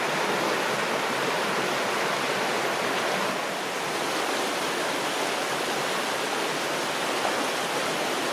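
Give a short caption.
Steady rush of a creek in flood, swollen and fast-moving after days of hard rain, churning past the bridge piers and flooded saplings.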